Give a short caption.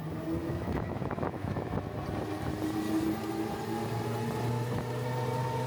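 Auto-rickshaw engine running as the vehicle drives along a road, with road noise. Its note shifts a few times.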